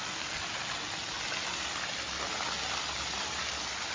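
Splash pad water jets spraying and falling onto the pad: a steady, even rush of water.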